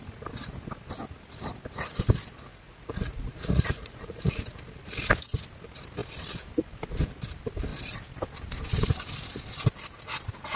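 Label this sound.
handling noise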